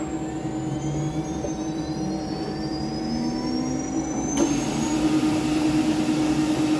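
CNC router spindle spinning up, with a whine that rises in pitch and then holds steady. About four and a half seconds in there is a click, and the hiss of the compressed-air blast and spindle air comes on and keeps going.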